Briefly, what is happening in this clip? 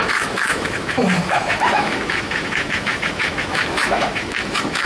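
Baby skinny pig gnawing and chewing a cube of raw beet, close up.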